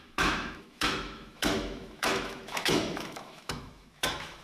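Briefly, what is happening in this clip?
German broad axe chopping into a timber beam as its face is hewn.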